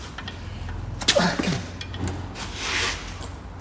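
Breaker bar turning a Mini Cooper's crankshaft pulley bolt through its final 90 degrees of angle-tightening after a 50 Nm starting torque, so the bolt is under heavy load. There is a sharp crack about a second in, a short falling creak, then a rasping rub near three seconds.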